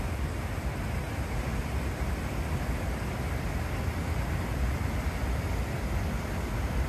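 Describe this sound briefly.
Waterfall in full spring snowmelt flood: a loud, steady rush of falling water, broken by a few brief cuts.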